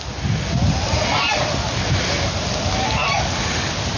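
Geese honking faintly in the distance, two short calls, about one and a half seconds in and again near the end.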